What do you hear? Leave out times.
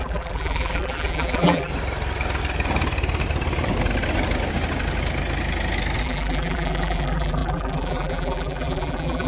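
Farm tractor's diesel engine working under load, hauling a trolley loaded with soil.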